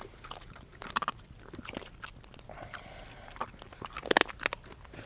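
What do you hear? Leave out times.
Dog chewing and crunching on food, a string of irregular crunches and sharp clicks.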